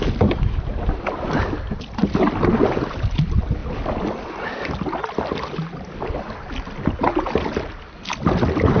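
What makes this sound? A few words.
kayak paddle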